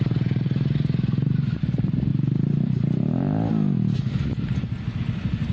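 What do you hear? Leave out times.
Diesel-electric locomotive running close by, a steady low engine drone.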